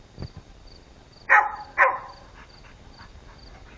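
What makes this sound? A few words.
cricket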